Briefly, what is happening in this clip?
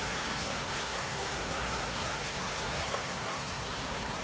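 Forest creek rushing as it spills in a small cascade over fallen logs.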